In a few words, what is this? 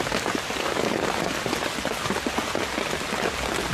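rain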